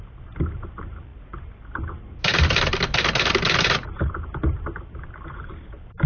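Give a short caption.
Small irregular knocks and clicks of a fishing kayak on the water.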